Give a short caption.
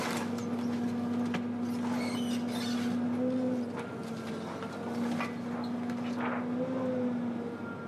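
2003 John Deere 230 LC excavator's diesel engine running steadily under hydraulic load, heard from the operator's cab, its pitch lifting briefly several times. Scattered sharp cracks and crunches come from the motorhome's roof and walls as the bucket tears into the body.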